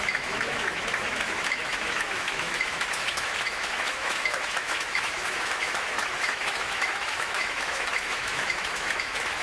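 A large audience applauding steadily: a dense, even patter of many hands clapping.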